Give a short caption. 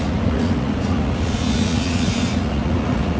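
A steady low mechanical hum, with a high hiss that comes and goes several times.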